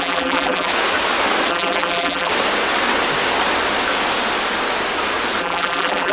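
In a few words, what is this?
water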